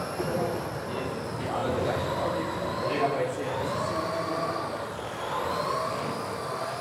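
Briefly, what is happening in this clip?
Several electric RC race cars running laps: their motors whine, rising in pitch as they accelerate and falling as they brake, again and again.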